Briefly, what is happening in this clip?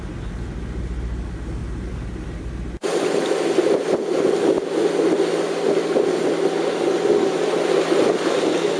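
Engine of a small sailing yacht running steadily under way in a calm.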